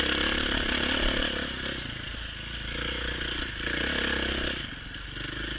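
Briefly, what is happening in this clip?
Dirt bike engine running under load on a trail, the revs surging as the throttle opens.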